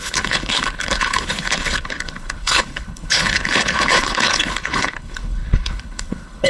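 Plastic zip bag rustling and crinkling as vegetables are handled and taken out, with one loud sharp clack about two and a half seconds in. Near the end comes a short ringing clink of aluminium cookware.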